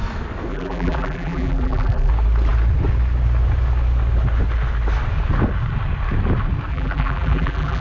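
Wind buffeting the microphone while riding a bicycle: a loud, steady low rumble that drops away abruptly about seven and a half seconds in.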